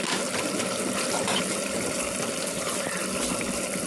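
Mutton curry simmering faintly in an open aluminium pressure cooker, a soft steady bubbling hiss. A sharp light click comes about a quarter second in, and a weaker one around one and a half seconds in.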